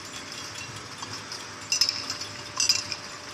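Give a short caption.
Bottling-line machinery for whiskey bottles running: a steady hum and hiss.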